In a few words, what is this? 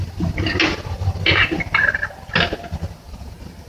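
handling noise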